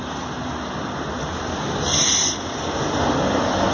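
Cap being unscrewed from a large plastic bottle of carbonated Manaos grape soda, with a short hiss of escaping gas about two seconds in that lasts about half a second.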